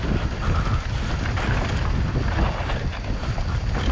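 Wind buffeting the microphone of a mountain bike rider on a fast downhill trail descent, with scattered knocks and rattles from the bike over rough ground.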